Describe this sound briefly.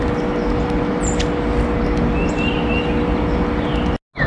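Wild songbirds calling.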